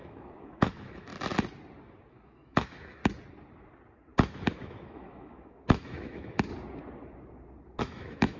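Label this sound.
fireworks cake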